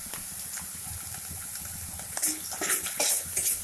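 Spatula scraping and knocking against a kadai while stirring a thick frying masala: a few light ticks, then from about halfway a quick run of sharp scrapes, over a faint steady frying hiss.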